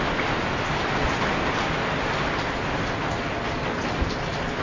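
Steady rain falling on wet ground and puddles: an even hiss with scattered faint drop ticks.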